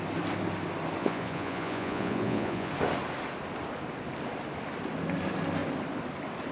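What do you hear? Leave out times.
Waves and churning water with wind buffeting the microphone, under the low drone of large outboard motors on boats running through rough water.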